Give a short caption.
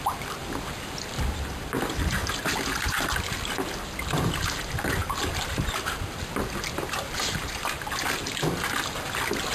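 Water sloshing and splashing irregularly in a plastic paddling pool as a dog wades about in it, pushing a boomerball through the water.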